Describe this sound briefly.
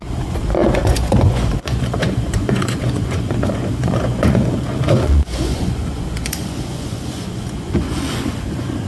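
Plastic packaging crinkling and rustling as items are handled, with a few sharp taps and knocks of objects being set down.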